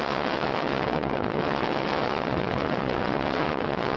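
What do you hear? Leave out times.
Loud, steady rush of wind buffeting the microphone with road and engine noise from a moving vehicle, with no distinct engine note.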